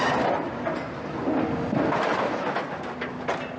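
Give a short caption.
Demolition excavators' diesel engines running steadily under load, with repeated metallic clanks, bangs and scraping of steel beams being cut and dragged into the scrap pile.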